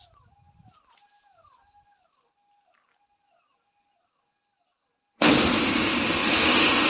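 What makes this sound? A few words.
animal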